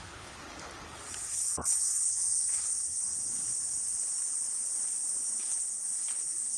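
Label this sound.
insects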